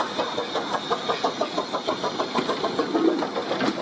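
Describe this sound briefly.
Small 15-inch-gauge 0-4-0T/T steam locomotive (Krauss-built No. 4 The Bug) chuffing as it moves off past the platform.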